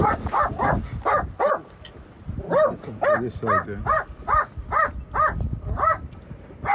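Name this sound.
dog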